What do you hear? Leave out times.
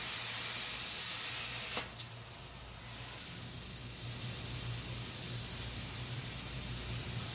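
CNC plasma cutter piercing and cutting round holes in thin aluminium sheet.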